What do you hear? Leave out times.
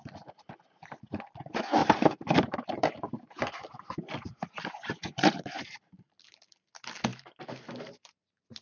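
Cardboard mega box and foil trading-card packs handled and stacked: irregular knocks and clicks.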